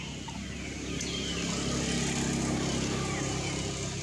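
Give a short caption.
Many birds chirping in the trees, short quick falling chirps overlapping one another, over a low steady rumble.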